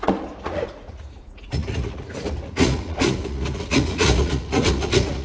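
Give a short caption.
Handling clicks and knocks.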